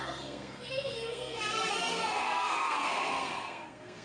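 A class of young children singing together in unison, loud, with a dip as the phrase ends near the end.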